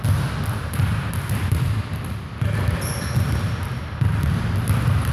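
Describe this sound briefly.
Basketballs bouncing on a hardwood gym floor: dribbling and repeated thuds from several balls, overlapping throughout, with a few short high squeaks.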